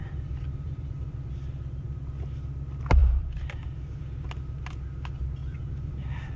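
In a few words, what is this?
axe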